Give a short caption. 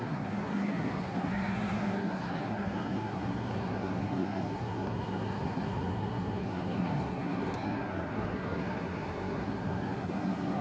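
Doosan hydraulic crawler excavator's diesel engine running steadily under load as the machine crawls and tilts on its tracks.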